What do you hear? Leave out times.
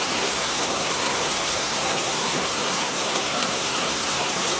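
Steady rain falling, an even hiss with faint scattered drop ticks, unchanging throughout.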